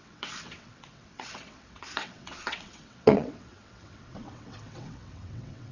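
Fine-mist spray bottle of water squirted in short puffs, about five over three seconds, the last and loudest about three seconds in. The painter is re-wetting watercolour paper that has got quite dry, to keep the wet-into-wet wash flowing.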